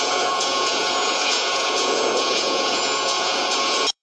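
A steady, even rushing noise with a few faint held tones beneath it, unchanging throughout.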